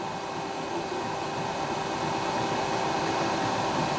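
Raise3D N1 FDM 3D printer running mid-print: a steady fan-like whir with faint humming tones as the hotend moves over the layer.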